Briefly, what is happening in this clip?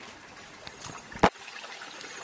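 Shallow stream water trickling and running over rocks.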